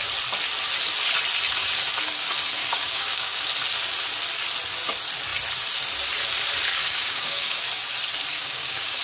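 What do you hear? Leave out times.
Pieces of bata fish shallow-frying in hot mustard oil in a kadhai: a steady, high sizzle, with a few light taps and scrapes of a metal spatula as the pieces are turned.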